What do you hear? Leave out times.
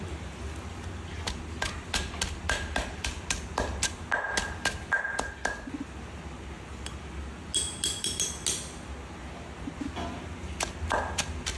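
Wooden pestle pounding lemongrass, garlic, shallots and turmeric in a stone mortar to a curry paste.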